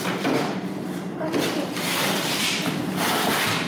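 A clear plastic bag crinkling and scraping as a child's hand pushes it across a plastic table top, in a string of irregular rustles that grow busier near the end.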